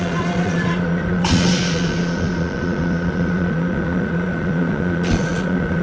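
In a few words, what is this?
train car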